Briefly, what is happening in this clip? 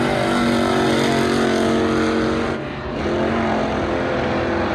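Dirt-track Midwest Modified race cars running laps with their V8 engines, the sound swelling and easing as cars come past.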